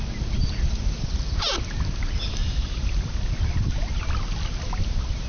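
Water trickling and dripping around a kayak at the shoreline, over a steady low rumble. About two seconds in there is one short swish that falls sharply in pitch.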